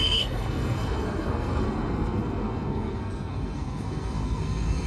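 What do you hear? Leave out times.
Steady rumble of road traffic.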